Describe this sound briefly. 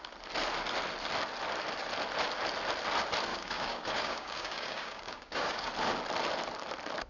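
Plastic shopping bag and plastic-wrapped bedding packs crinkling and rustling close up as they are handled, a dense crackle that stops briefly at a few cuts.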